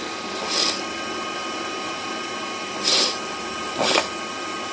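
Soldering iron melting solder onto a diode's pins on a TV panel board: three short sizzling hisses, about a second in and twice more after three seconds, over a steady whir of workshop equipment.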